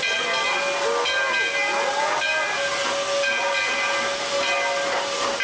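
Steam locomotive's bell ringing about once a second as the engine pulls slowly into the station, over a steady hiss of steam.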